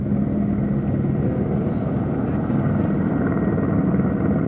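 Helicopter in flight, its rotor chopping steadily, growing a little louder toward the end.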